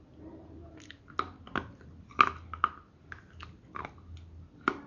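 Black slate pencil being bitten and chewed right at the microphone: a run of sharp, irregular crunches starting about half a second in, loudest about two seconds in and again near the end.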